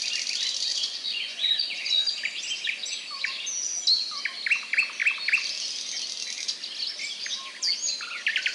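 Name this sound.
birds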